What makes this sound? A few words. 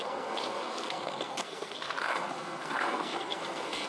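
skateboard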